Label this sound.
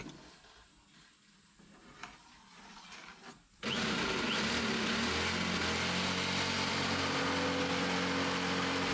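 jigsaw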